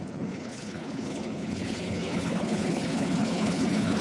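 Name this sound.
diesel locomotive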